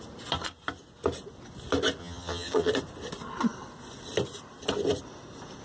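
A small bristle brush scrubbing and dabbing dust off a vintage tube radio's metal chassis and tube sockets: a series of short, irregular scratchy strikes.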